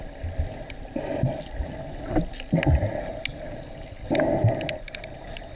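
Underwater sound picked up by a camera in a waterproof housing: muffled, uneven water noise that swells and fades, with low thumps and scattered sharp clicks.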